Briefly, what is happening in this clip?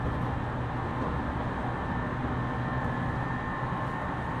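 Tokyu 5000 series electric train running, heard from inside the car.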